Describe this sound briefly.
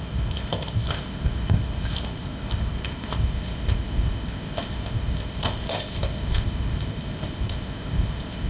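LEGO plastic bricks being handled and pressed together: scattered small clicks and rattles.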